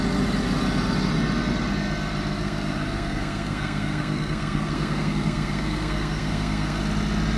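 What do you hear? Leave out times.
Kubota B26 compact tractor's three-cylinder diesel engine running steadily while the tractor drives.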